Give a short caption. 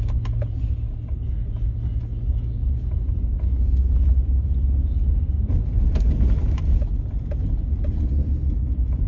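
Car driving slowly, heard from inside the cabin: a steady low rumble of engine and tyres on the road, with a few light clicks and rattles scattered through it.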